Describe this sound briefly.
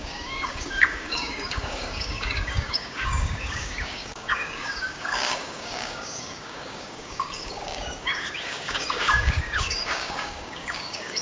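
Forest birds chirping and calling, with many short notes scattered throughout. A few low rumbles come and go underneath.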